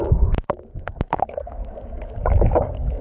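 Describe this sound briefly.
Muffled water sloshing and gurgling around a waterproof action camera as it dips in and out of the surface and moves underwater, in irregular surges with scattered sharp ticks.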